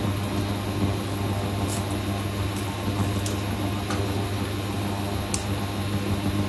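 Steady electrical hum of a running kitchen appliance, a low drone with overtones over a noisy background, with a few faint clicks.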